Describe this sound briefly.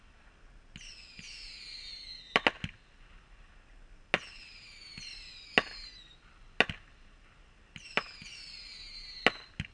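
Fireworks being set off one after another: a whistle falling in pitch.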